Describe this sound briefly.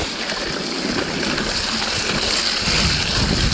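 Wind buffeting the camera's microphone and a mountain bike's tyres rumbling over a dirt trail on a fast descent.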